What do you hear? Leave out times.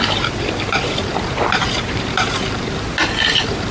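Metal chopsticks clicking and scraping against a metal sheet pan while gathering wet ramen noodles, with soft stirring sounds from the noodles. The sharp clicks come in three clusters.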